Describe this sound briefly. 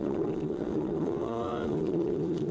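Tornado wind and rain blasting a car, heard from inside the cabin: a loud steady rush with scattered sharp ticks of debris striking the car.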